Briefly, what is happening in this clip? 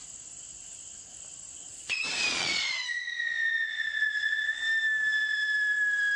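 Coronation Fireworks Challenger whistling rocket launching with a sudden rush of noise.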